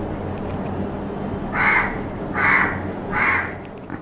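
Three short bird calls in quick succession, evenly spaced about three-quarters of a second apart, over a faint steady low hum.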